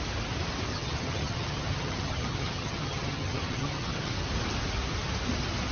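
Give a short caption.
Steady rain.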